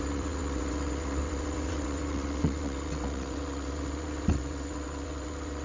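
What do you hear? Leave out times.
A steady engine drone, with a few sharp clicks and knocks as steel wire rope strands are worked with a steel marlinspike during a splice.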